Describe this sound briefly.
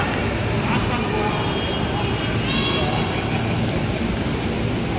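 Busy station concourse ambience: a steady low hum.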